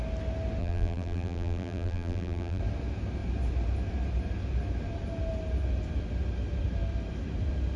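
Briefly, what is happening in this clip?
Inside the car of an MTR K-Train (Hyundai Rotem/Mitsubishi electric multiple unit) while it is running: a steady low rumble of wheels on track with a faint wavering whine.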